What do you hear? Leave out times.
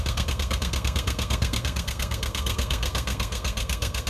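Vintage John Deere two-cylinder tractor engine working under load as it pulls a weight-transfer sled, its exhaust beating in a rapid, even rhythm.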